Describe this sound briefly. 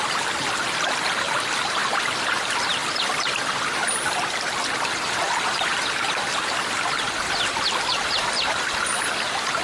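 Aquarium water bubbling and trickling steadily, with many tiny pops of small bubbles.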